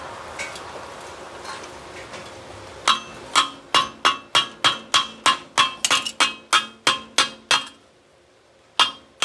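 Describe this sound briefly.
Chipping hammer knocking slag off a freshly laid stick-weld bead on thin galvanized steel.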